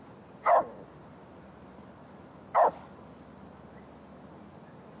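Lhasa apso barking at deer: two single sharp barks about two seconds apart.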